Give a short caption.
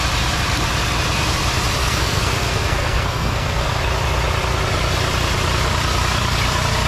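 Sawmill band saw machinery with its drive engine running, a loud, steady low drone.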